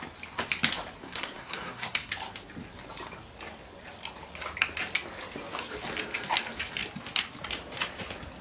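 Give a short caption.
A Golden Retriever and a German Shepherd eating spaghetti: chewing and mouth smacking in many short, irregular clicks.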